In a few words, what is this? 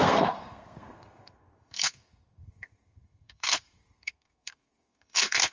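shotgun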